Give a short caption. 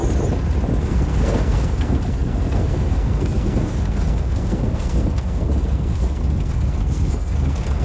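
Bus engine running steadily under way, with road and cab noise, heard from inside the driver's cab.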